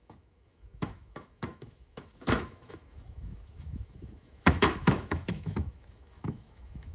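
A horse's hooves knocking and thudding on the boards of a wooden ramp obstacle: an irregular string of hoof strikes, loudest about two seconds in and again around four and a half seconds in.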